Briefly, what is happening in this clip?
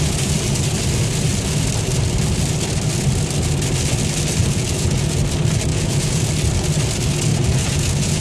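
Inside a car's cabin at highway speed in heavy rain: a steady low drone of engine and road noise under an even hiss of rain on the windshield and tyres on the wet road.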